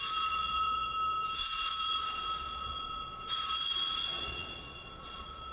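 Altar bell rung three times, about two seconds apart, each ring a clear high tone that fades slowly. These are the rings at the elevation of the chalice after the consecration at Mass.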